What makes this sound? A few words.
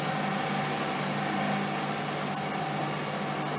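lathe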